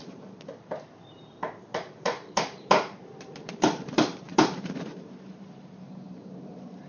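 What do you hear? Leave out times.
Pigeons flapping their wings.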